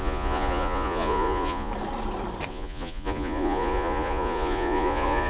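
Traxxas X-Maxx electric RC monster truck driving, its brushless motor whining over the rumble of its tyres rolling along wooden boardwalk and then a forest path. The whine cuts out for a moment about two and a half seconds in as the throttle is eased, then picks up again.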